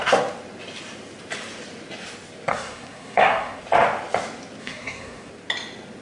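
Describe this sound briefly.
A wooden spoon knocking and scraping against a glass mixing bowl in irregular strokes while stiff cookie dough is stirred.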